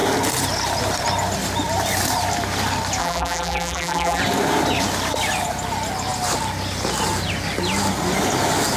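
Small birds chirping in the background, with two brief rushes of noise: one at the start and one about halfway through.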